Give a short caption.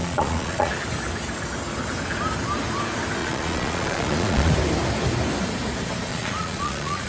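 Band sawmill running, its blade sawing lengthwise through a large log to take off a slab: a steady hiss.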